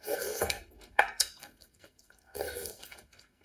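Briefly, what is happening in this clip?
Close-miked eating of noodle soup: chopsticks clicking against a glass bowl among irregular short bursts of slurping and mouth sounds, with sips of broth drunk straight from the bowl.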